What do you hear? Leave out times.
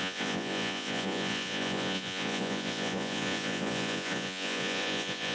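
Steel stud roll forming machine running: steel strip clattering through the roller stations in a steady mechanical din, with frequent sharp clicks and knocks and a faint whine underneath.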